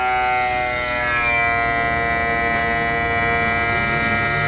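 Power trim and tilt motor of a Yamaha 90 hp two-stroke outboard running as it tilts the motor up: a loud, steady whine whose pitch dips slightly in the first second or so, then holds.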